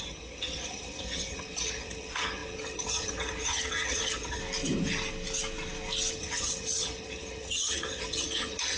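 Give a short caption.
Small steel spoon stirring custard powder paste in a small stainless-steel bowl, with irregular light clinks and scrapes of the spoon against the bowl.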